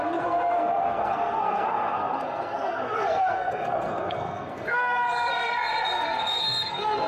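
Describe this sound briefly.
A handball bouncing and slapping on an indoor court, with men's voices calling out over it in a large, echoing hall.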